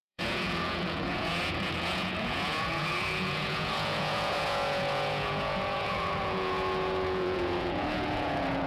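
Drift cars sliding through a corner, engines revving hard over tyre noise. The engine note climbs, then slowly falls and drops near the end. The sound cuts in abruptly about half a second in.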